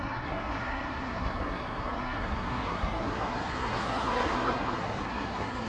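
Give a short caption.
Busy city road traffic: a steady wash of car and engine noise.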